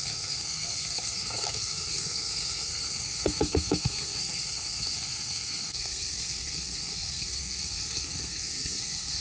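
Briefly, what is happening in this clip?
Steady high-pitched chirping of crickets and other insects.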